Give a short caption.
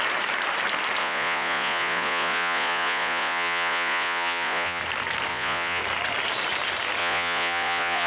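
Studio audience applauding steadily, a long ovation welcoming the guest onto the set.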